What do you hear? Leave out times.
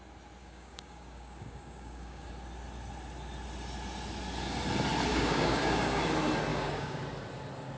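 A pair of coupled diesel locomotives approaching and passing.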